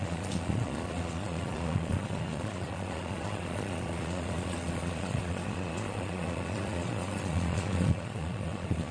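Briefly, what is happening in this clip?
Fishing boat's motor running with a steady hum and hiss.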